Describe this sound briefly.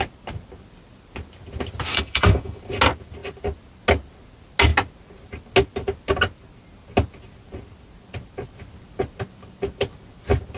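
Scattered clicks, taps and knocks of a metal cabinet pull and its screws being handled and fitted to a cabinet door.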